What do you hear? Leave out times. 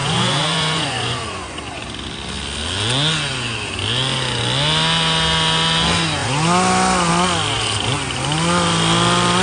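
Gas chainsaws limbing a felled cedar, revving up and falling back over and over as branches are cut, with stretches held at steady high revs in the cut.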